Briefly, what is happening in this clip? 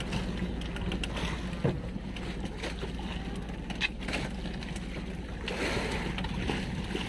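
Steady noise of a small fishing boat out on the water, with gusty wind on the microphone.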